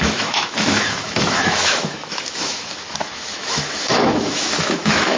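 Scattered knocks, clicks and clothing rustle from a person handling a cooking pot and moving out through a balcony door, with a louder stretch of rustling starting about four seconds in.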